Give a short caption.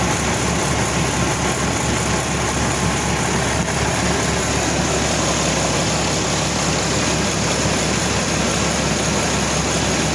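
2009 Cummins ISL 8.9-litre turbocharged six-cylinder diesel engine running at idle during a test run.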